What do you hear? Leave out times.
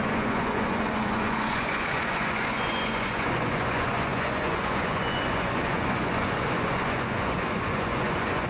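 Routemaster double-deck diesel buses running in street traffic as they pass close by, engines rumbling steadily.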